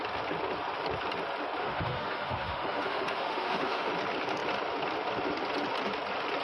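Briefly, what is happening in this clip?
Heavy rain falling steadily on conifer trees: a dense, even hiss of drops.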